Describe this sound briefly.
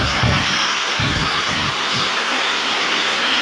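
Steady noise of rough surf washing onto a sandy beach, with wind gusts rumbling on the microphone.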